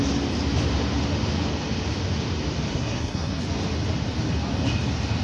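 Intermodal container freight train's flat wagons rolling past the platform close by: a steady rumble and rush of wheels on the rails.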